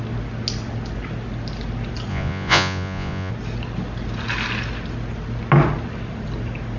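Close-miked eating sounds: wet chewing and lip smacking, with small clicks throughout and two sharp smacks, one about three seconds in and a louder one with a low thump near six seconds.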